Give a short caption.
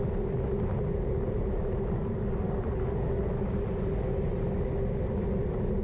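Wind buffeting the microphone of a GoPro on a road bike descending at speed, with tyre noise on the road: a loud, steady rush with a constant hum.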